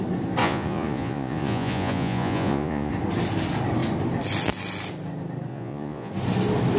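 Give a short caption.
Metal lathe running with a steady mechanical rumble, with irregular clicks and clatter throughout.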